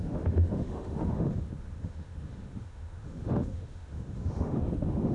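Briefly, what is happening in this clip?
Wind buffeting the camera microphone outdoors.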